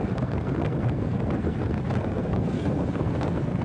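Wind buffeting the microphone on a moving motorbike: a loud, steady low rumble.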